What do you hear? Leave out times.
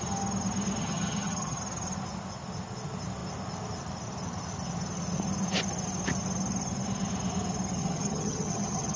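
Insects trilling in one steady, high-pitched tone.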